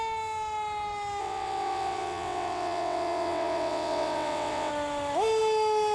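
Fire truck siren wailing: one tone falling slowly in pitch for several seconds, then jumping back up about five and a half seconds in and starting to fall again.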